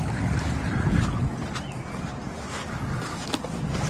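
Wind buffeting the microphone in a low, uneven rumble over steady outdoor ambience, with a few faint ticks scattered through it.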